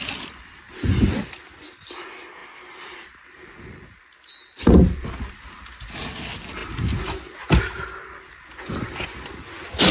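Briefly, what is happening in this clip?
Rummaging through a heap of junk by hand: rustling of cloth and plastic and scraping of objects, broken by a few knocks.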